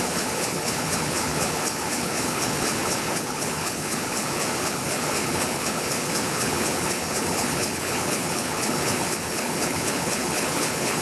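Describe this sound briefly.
2005 Komori Lithrone sheet-fed offset printing press running: a loud, steady mechanical clatter with a fast, even rhythm.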